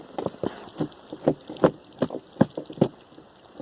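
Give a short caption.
Bark being pried off a felled log with an axe.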